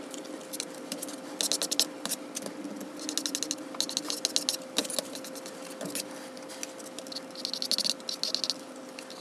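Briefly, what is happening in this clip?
Sped-up scraping of a plastic card spreading acrylic paint across illustration board.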